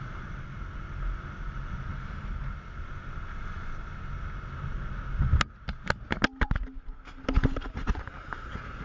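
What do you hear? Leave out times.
Bajaj Boxer CT 100 motorcycle underway.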